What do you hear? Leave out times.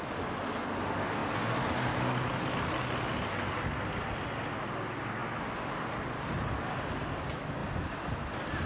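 Road traffic: cars driving past on a busy street, a steady wash of engine and tyre noise, with wind buffeting the camcorder's microphone.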